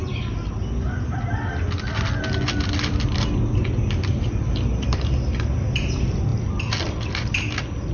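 A cat crunching dry kibble, a run of short irregular clicks, while chickens cluck and call in the background.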